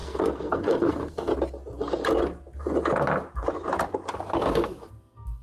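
Quick irregular clicks, taps and rustles of a steam cleaner's plastic casing and its wiring being handled as the indicator lamp is pushed back into its holder, stopping about a second before the end.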